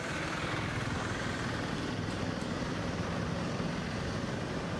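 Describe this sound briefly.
Steady street traffic noise with a low engine hum underneath.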